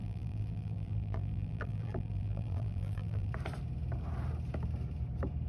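Baseball cards being handled by gloved hands: scattered faint clicks and ticks over a steady low hum.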